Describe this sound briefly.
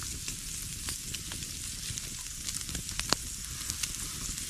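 Ribeye steaks sizzling on a wire grill grate over an open wood fire, with the burning logs crackling and giving sharp pops now and then.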